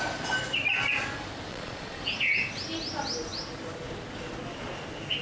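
Birds chirping: short calls about half a second in, in the middle and near the end, with a quick run of about six high notes in the middle.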